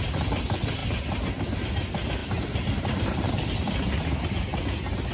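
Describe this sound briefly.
Freight train wagons rolling past: a loud, steady rumble dense with the knocks of wheels on the rails.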